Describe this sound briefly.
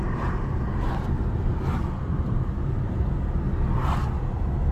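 Steady low rumble of road and engine noise inside a moving Mercedes-Benz car, with a few short clicks now and then.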